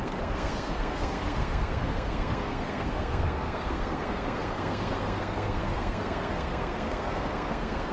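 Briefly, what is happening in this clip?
Steady rush of the Big Thompson River's current, with low gusts of wind on the microphone at times.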